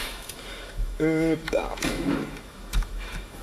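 Small clicks and light metallic rattles of a USB stick being handled and pushed into a laptop's USB port, with a few sharp clicks in the second half. A brief hummed voice sounds about half a second in.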